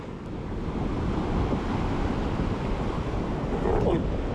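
Wind buffeting the microphone over the steady wash of surf on the sea, with a brief short sound about four seconds in.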